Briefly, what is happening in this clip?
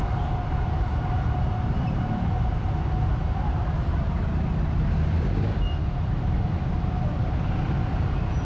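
Dense city road traffic of motorcycles and cars in a steady rumble.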